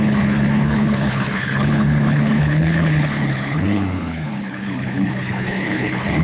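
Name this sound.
car engine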